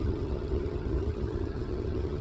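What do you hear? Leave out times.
Air hockey table's blower fan humming steadily.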